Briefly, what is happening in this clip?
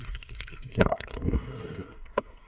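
Water gurgling and sloshing around the camera, with a few sharp splashes or knocks.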